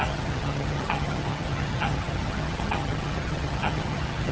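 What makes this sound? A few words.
clock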